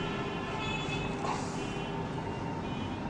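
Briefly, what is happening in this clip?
Steady, fairly loud background noise with faint high tones coming and going over it.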